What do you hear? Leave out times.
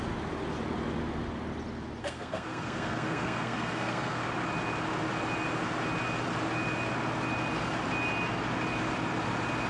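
Boeing 737-800's CFM56 turbofan engines running, with a steady noise and a thin high whine.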